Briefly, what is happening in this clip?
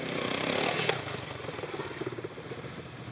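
Quad bike (ATV) engines running as two quads ride past one after the other on a dirt track, revving and easing with the throttle.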